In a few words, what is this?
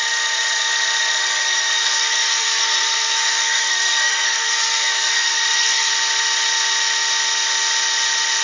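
lathe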